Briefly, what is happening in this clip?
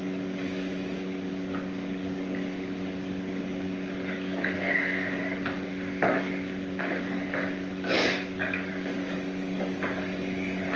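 Scattered knocks and clatters of a person moving about and tossing cat toys onto a hard floor.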